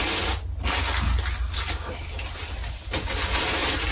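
Tissue paper rustling and crinkling as it is pulled open inside a sneaker box, loudest in the first half-second, then softer rustling.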